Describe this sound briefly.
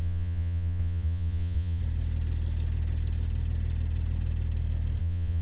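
Fishing boat's engine idling steadily, a continuous deep hum.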